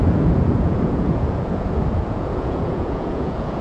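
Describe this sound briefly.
Rough sea surf breaking and washing over shore rocks, with wind buffeting the microphone.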